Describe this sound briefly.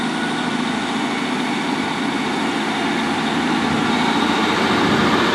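GWR Class 150 Sprinter diesel multiple unit running along the platform, its underfloor diesel engines and wheels on the rails.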